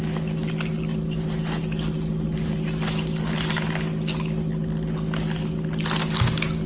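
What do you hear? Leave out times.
A person eating fried chicken wings close to the microphone.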